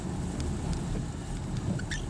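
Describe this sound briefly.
A car driving on wet roads in heavy rain, heard from inside the vehicle: a steady rumble of tyre and engine noise with scattered sharp ticks.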